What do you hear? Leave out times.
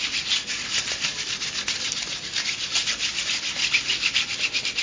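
A Distress ink pad rubbed over crinkled tissue paper glued to a canvas.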